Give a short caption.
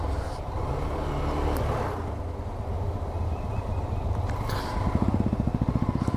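Hero Xtreme 125R's single-cylinder engine running under way, its note shifting as the throttle changes, with wind rushing over the camera microphone.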